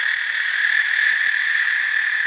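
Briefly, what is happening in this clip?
Night chorus of frogs and toads calling, a steady high trilling din, the breeding calls of males in the rainy season.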